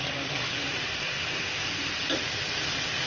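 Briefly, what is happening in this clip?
Goat satay skewers sizzling steadily on a stovetop grill plate over a gas burner.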